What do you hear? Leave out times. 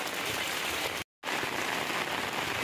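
Steady rain falling and splashing on wet ground and into standing water.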